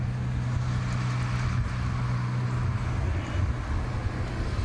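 A vehicle engine idling: a steady low hum with an uneven rumble beneath it.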